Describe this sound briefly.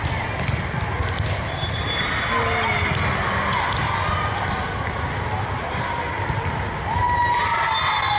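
Indoor volleyball rally in a large gym: repeated sharp ball hits and thuds, with players calling out and spectators' voices that swell several times during play.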